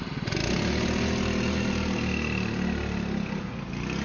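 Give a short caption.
Rotax two-stroke kart engine running while the kart sits still, its pitch rising and falling several times as the throttle is blipped.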